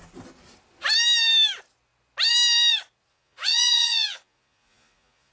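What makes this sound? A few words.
kitten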